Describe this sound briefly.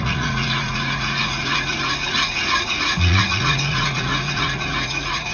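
Sugar, sake and mirin bubbling in an aluminium saucepan as the alcohol cooks off, a fast crackle of bubbles, while a spoon stirs through the liquid.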